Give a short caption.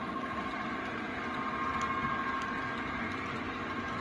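Diesel engine sounds from the DCC sound decoders of OO gauge model locomotives, played through their small onboard speakers as the models run.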